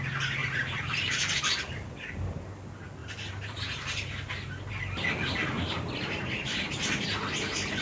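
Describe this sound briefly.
Budgerigars chattering: a continuous stream of warbling, chirps and squawks, over a low hum.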